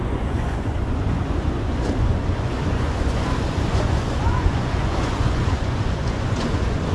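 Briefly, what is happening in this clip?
Ocean surf crashing and washing over black lava rocks in a steady, continuous churn, with wind buffeting the microphone and adding a low rumble.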